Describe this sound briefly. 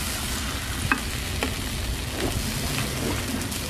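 Metal ladle scraping and clinking against a wok as hot broth and meatballs are dished out, over a steady hiss from the hot wok. A few sharp knocks stand out along the way.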